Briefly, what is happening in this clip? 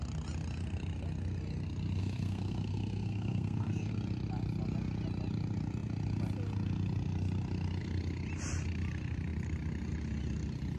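An engine drones steadily at a distance.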